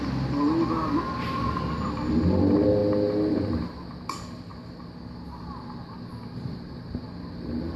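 People shouting outdoors, with one drawn-out yell that is loudest about two and a half seconds in, then a single sharp click.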